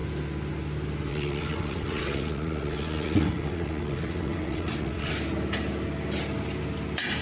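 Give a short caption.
Diesel engines of a transit concrete mixer truck and a Putzmeister trailer concrete pump running steadily, with a high hiss over the engine hum.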